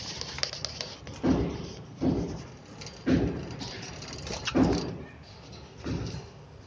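Caged cockatiels and budgerigars calling: a low call repeated about once a second, with high chattering in between.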